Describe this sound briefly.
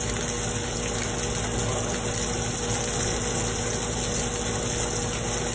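Steak sizzling and crackling in a frying pan, steady throughout, over a constant mechanical hum.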